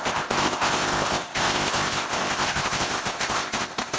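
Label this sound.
firecracker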